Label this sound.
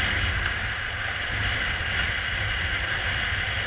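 sailboat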